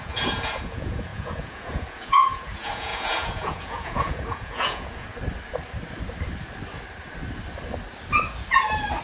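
Macaque calls: a short high call about two and a half seconds in and a run of brief falling calls near the end, over a continuous low rumble with a few sharp knocks.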